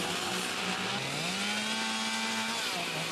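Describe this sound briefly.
Chainsaws fitted with carving bars, revving up and down over and over as they cut into wood.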